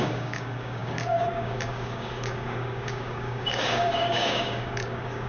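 Restaurant kitchen background: a steady low hum with light clicks every half second or so, and short rustling bursts at the start and about three and a half seconds in.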